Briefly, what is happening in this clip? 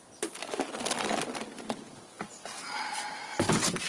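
A plastic storage tote being lifted, tipped and knocked while thick pre-made foam slides out of it into a tub of cement slurry, the stage where foam is added to make aircrete. There are several sharp plastic knocks.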